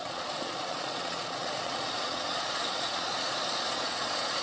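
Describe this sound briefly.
Cone-shaped ground firework fountain spraying sparks with a steady rushing hiss.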